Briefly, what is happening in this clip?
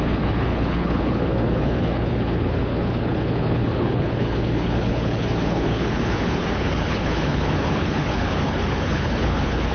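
Cabin noise inside a PBY-5A Canso flying boat in flight: its two Pratt & Whitney R-1830 Twin Wasp radial engines and propellers make a loud, steady drone under a constant rush of air.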